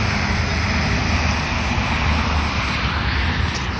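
Steady rumble and hiss of a moving vehicle, heard from inside it.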